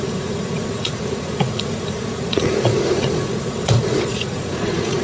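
Small sharp clicks and taps of an LCD module's header pins being pushed into a plastic solderless breadboard, with the loudest click about three and a half seconds in.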